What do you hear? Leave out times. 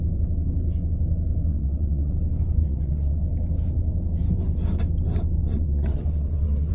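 Steady low rumble of a running Chevrolet car heard from inside its cabin.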